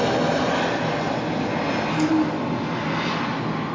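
Distant engine noise, a steady rush that slowly fades.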